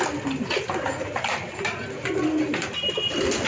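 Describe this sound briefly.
Domestic pigeons cooing over and over in low, wavering coos, with sharp clicks of beaks pecking grain in a wooden feeder.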